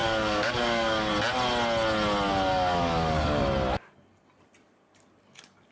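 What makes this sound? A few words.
engine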